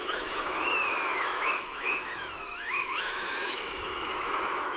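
XLF F11A 1/10 RC car being driven in short bursts, its brushless motor whining up and down in pitch with the throttle over a steady hiss of tyres and running gear.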